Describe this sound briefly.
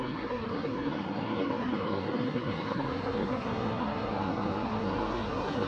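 Class 91 electric locomotive 91101 pulling away from the platform: a steady hum with several held tones, growing louder as the locomotive passes close by.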